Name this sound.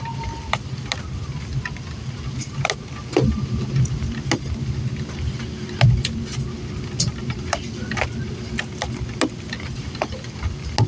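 thunderstorm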